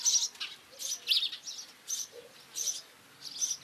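Small birds chirping: short, high chirps repeated every half second or so, in uneven clusters.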